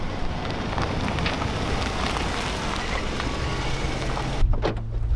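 Wind rushing over the microphone; about four seconds in it gives way to a vehicle engine idling with a low steady hum.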